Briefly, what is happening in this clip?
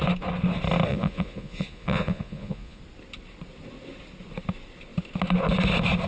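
Wind and sea noise aboard a sailing yacht under way in a choppy sea.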